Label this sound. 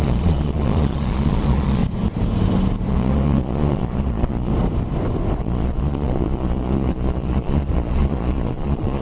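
motorcycle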